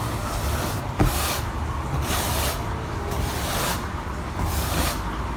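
Hands moving small ceramic pool tiles about on a hard desk: a run of soft swishes every half second to a second, and one sharp click about a second in as a tile is set down, over a low steady hum.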